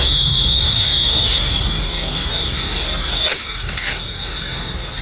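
A steady high-pitched alarm tone over wind buffeting and low rumble; a sharp click about three and a half seconds in, after which the rumble drops.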